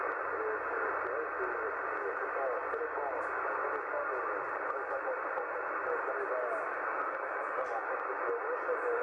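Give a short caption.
A distant CB station's voice received in lower sideband on a Yaesu FT-450 transceiver's speaker: a narrow, steady hiss of band noise with a weak voice buried in it.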